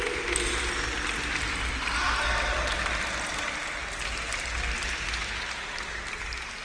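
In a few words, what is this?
crowd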